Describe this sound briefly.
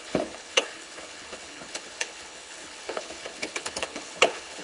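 Hand tools and metal parts clicking and clinking irregularly, sometimes several clicks in quick succession, as work goes on fitting a jet ski engine onto its mounts.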